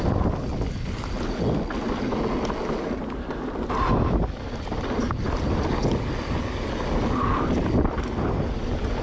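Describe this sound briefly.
Wind buffeting the microphone on a moving mountain bike, over the steady noise of its tyres rolling on a dry dirt trail, with scattered short knocks from the bike over rough ground.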